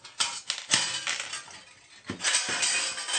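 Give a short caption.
Small brass parts, screws and hand tools clicking and clinking on the workbench as a model steam boiler is taken apart, with stretches of rubbing.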